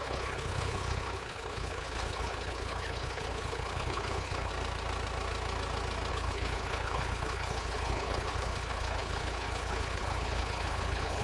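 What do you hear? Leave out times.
Red farm tractor's engine idling steadily.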